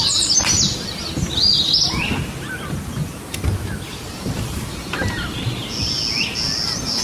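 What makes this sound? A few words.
bird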